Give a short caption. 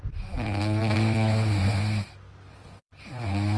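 French bulldog puppies snoring in their sleep: three long, even snores with a steady pitch.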